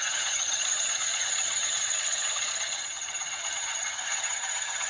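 Single-cylinder diesel engine of a three-wheeled công nông farm truck running steadily.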